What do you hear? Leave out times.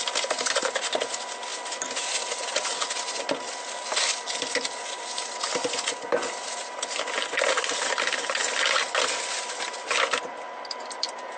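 Unpacking and handling a flat-packed electric standing desk: cardboard, tape and plastic packaging rustling and tearing, with irregular sharp clicks and knocks of steel frame parts being handled.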